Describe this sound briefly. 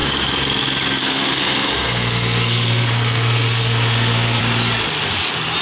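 Small engine of a rice transplanter running with a steady drone.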